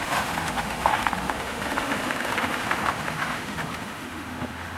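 Acura sedan driving past on wet, slushy pavement: its tyres hiss and crackle through the slush over a low engine hum, which fades near the end as the car pulls away.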